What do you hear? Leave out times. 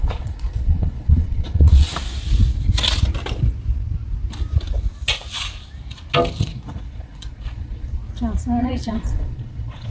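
Trowel scraping and tapping wet mortar on concrete blocks.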